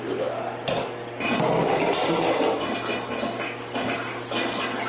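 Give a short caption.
Murky bathwater sloshing and swirling in a bathtub as it is stirred with a stick, with splashes.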